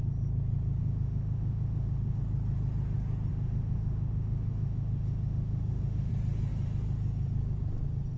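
Steady low rumble of a car idling in stopped traffic, heard from inside the cabin, with a faint rise in hiss about five and a half to six and a half seconds in.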